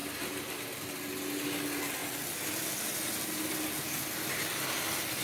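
Märklin H0 model train running on the layout: a steady hum from the electric motor, with the rolling noise of wheels on the track.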